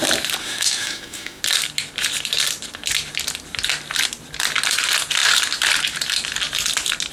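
Parchment paper crinkling and rustling under a wooden rolling pin and pressing hands as cookie dough is rolled out between the sheets. It comes in a dense run of crackles that stops shortly before the end.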